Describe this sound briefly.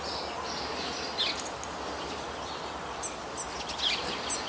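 Small birds chirping and singing over a steady outdoor background hum.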